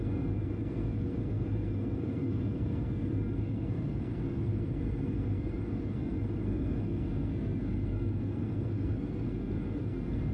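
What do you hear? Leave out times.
Steady cabin drone of a Boeing 737-800's CFM56-7B turbofan and rushing airflow, heard from a window seat beside the engine during the approach descent, with several faint steady tones over it.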